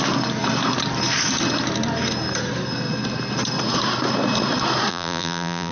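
Radio-controlled rock crawler's tyres and chassis scrabbling over rocks and loose debris: quiet patter with scattered sharp clicks and a few short rustling scrapes.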